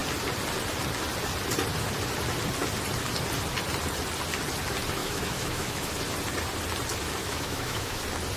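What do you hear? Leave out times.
Steady rain falling.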